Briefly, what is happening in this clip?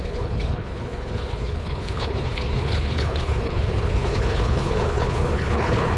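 Riding sound of a Surly Cross Check steel bicycle, picked up by a bike-mounted GoPro: a steady low rumble of tyres rolling on asphalt and wind over the camera, with scattered clicks and rattles from the bike.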